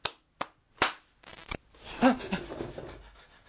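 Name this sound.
smacks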